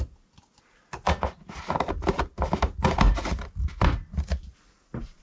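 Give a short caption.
A vacuum flask being closed: its stopper and red plastic cup-lid are screwed on by hand, giving quick runs of clicking and scraping from the threads, with knocks as the flask is handled.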